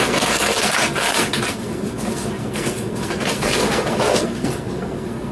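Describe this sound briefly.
Tableware clinking at the table.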